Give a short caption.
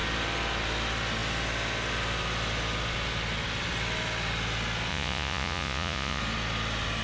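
New Holland 3630 tractor's three-cylinder diesel engine running steadily under load as it pulls a loaded trolley through sand.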